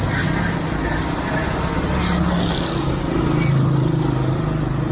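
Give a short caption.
Street noise with a motor vehicle engine running: a steady low engine hum under general traffic noise.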